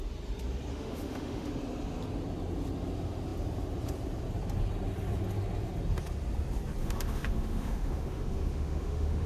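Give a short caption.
A 4WD driving on a soft sand track, heard from inside the cab.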